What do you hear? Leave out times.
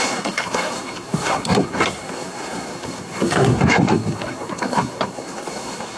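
Key and metal latch clicking and rattling in the lock of an old wooden door.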